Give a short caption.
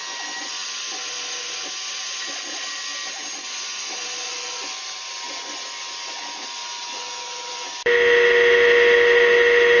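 CNC milling machine running.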